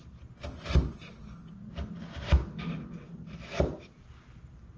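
A bench chisel paring thin shavings off pine dovetail pins by hand: three short scraping strokes of steel shearing wood, each with a light knock, with fainter scrapes between.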